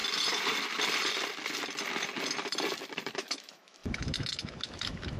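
Metal bike lock chain or cable rattling and clinking as an e-bike is locked up, a dense run of small metallic clicks. About three and a half seconds in it gives way to a low rumbling noise with scattered clicks.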